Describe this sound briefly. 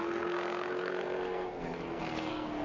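Several race truck engines running hard together as a pack on a short oval track, their engine notes climbing as they accelerate.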